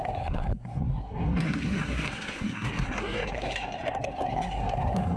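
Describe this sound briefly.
Underwater sound of a boat's engine and propeller.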